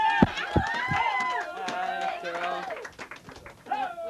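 Several people's voices at once in drawn-out, wordless calls that overlap and bend slowly in pitch for about three seconds, then trail off.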